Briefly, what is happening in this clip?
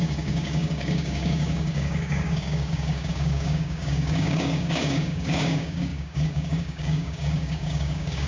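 Race car engine idling steadily.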